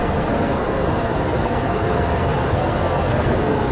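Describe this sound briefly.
Steady outdoor background noise: an even hiss with a faint low hum, unchanging throughout, with no distinct club strike standing out.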